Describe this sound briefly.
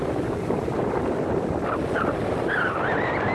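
Heavy storm surf from an approaching hurricane, breaking and rushing on the beach, under gusty wind buffeting the microphone.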